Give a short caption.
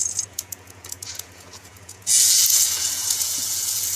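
Urad dal and rice chila batter hitting a hot oiled iron tawa.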